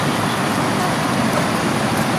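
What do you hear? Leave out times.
Steady, even outdoor background noise of an urban canal, a low continuous rumble with no calls or distinct events standing out.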